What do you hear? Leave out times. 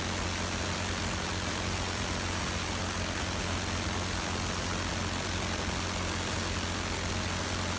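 Internal combustion engine running steadily, driving hot exhaust and vacuum-drawn air through the thunderstorm-generator ducting. It is a low steady drone under a constant hiss, with no change in speed.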